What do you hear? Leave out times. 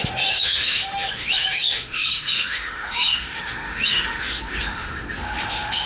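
A pair of sun conures during mating.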